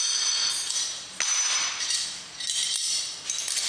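Metal clanks and clinks from a Rolling Thunder grip handle and its loaded weight plates being gripped and shifted, each leaving a high metallic ring. There is one sharp clank about one and a half seconds in, and a quick cluster of clinks near the three-second mark.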